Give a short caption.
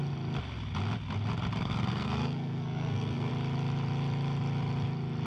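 Ford 460 V8 with open headers, hard to start after sitting a long time.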